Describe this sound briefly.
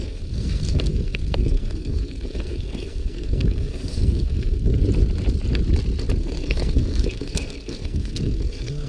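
A mountain bike ridden along a rough, narrow dirt trail, heard from a camera on the rider: a continuous deep rumble of tyres and wind buffeting the microphone, with frequent sharp rattles and clicks from the bike.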